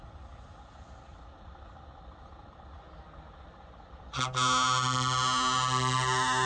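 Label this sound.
air horn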